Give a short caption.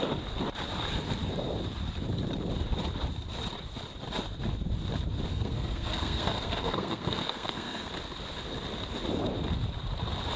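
Snowboard riding downhill.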